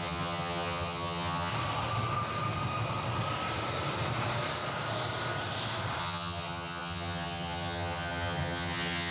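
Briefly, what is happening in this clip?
CH-47 Chinook helicopter's twin turboshaft engines running during startup with both rotors turning.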